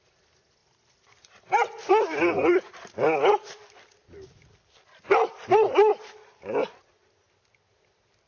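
A dog barking in two runs of quick barks, the first about a second in and the second about five seconds in.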